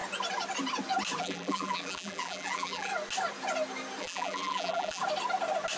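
Hammer striking a hand chisel to chisel marking lines into a metal workpiece: seven sharp metallic taps, about one a second.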